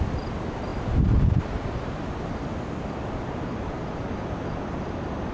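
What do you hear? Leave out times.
Steady outdoor wind noise under a stormy sky.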